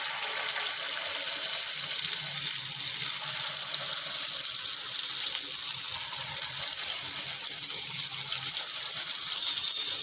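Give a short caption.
Rice-batter fritters (choul bara) deep-frying in hot oil.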